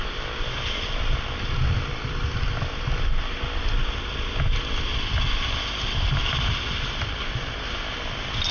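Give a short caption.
Wind buffeting a helmet camera's microphone in gusts, with the rustle and scrape of a climbing rope being pulled through gloved hands.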